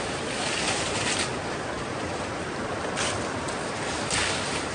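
River water rushing steadily, with a few short louder bursts of noise, the clearest about three and four seconds in.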